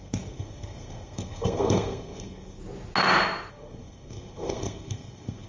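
Oiled hands pressing and spreading a ball of msemen dough flat on a granite countertop, with soft wet pats and smears. About two and a half seconds in comes one sharp knock with a brief ring, the loudest sound.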